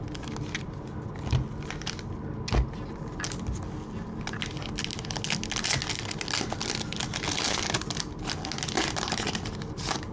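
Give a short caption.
Trading-card pack wrappers from a 2021 Bowman Mega Box being torn open and crinkled by gloved hands, with the box and cards handled in between.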